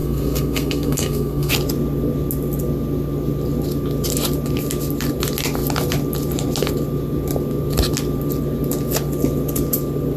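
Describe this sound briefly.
Close-miked Big Mac ASMR eating and food-packaging handling sounds.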